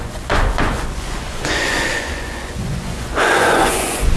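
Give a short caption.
Chalk writing on a blackboard.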